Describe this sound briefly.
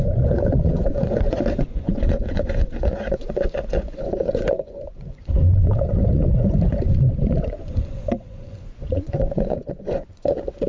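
Underwater sound of a diver cleaning a hull.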